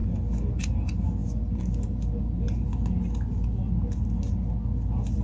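Screwdriver turning a mounting screw into the base of a Cooler Master Hyper 212 LED CPU heatsink: scattered small metallic clicks and scrapes, the sharpest about a second in, over a steady low hum.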